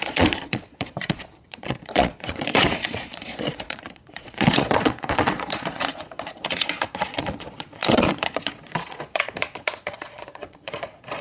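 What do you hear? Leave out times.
Clear plastic blister packaging of a toy figure being handled and worked open, crinkling with irregular clicks and snaps.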